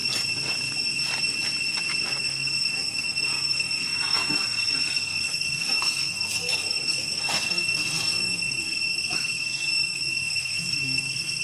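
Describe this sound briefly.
Steady, unbroken high-pitched drone of insects.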